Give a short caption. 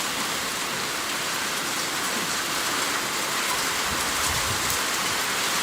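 Steady rainfall: an even hiss of rain with a few scattered drop ticks.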